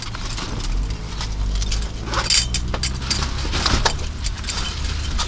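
Irregular small clicks and taps over a low, steady hum inside a parked car.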